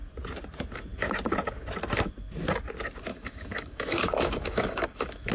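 Wires and plastic connectors being handled and pushed into a car's dashboard cavity: rustling with sharp plastic clicks and taps, in two flurries, the louder one a little past the middle.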